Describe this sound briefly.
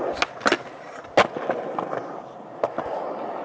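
Skateboard wheels rolling over rough, cracked old tennis-court asphalt: a steady rumbling roll broken by several sharp clacks.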